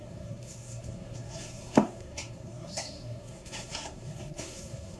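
Pen writing on paper: short scratchy strokes and a few light taps, with one sharp click about two seconds in, the loudest sound. A steady faint hum runs underneath.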